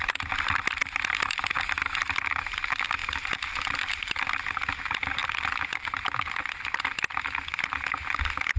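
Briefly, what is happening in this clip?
Heavy rain hitting a camera mounted on a moving bicycle: a dense, irregular crackle of drops striking the housing over a steady hiss of rain and wet-road spray.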